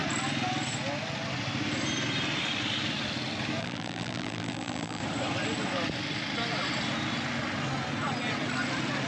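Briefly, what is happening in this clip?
Motor scooters running past in busy street traffic with a steady engine drone.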